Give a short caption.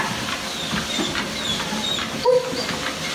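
Treadmills running with a steady hum and scattered knocks of paws on the belts.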